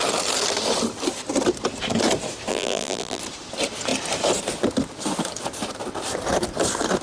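A sheet of corrugated cardboard being bent along a scored line and handled, giving irregular rustling and crackling.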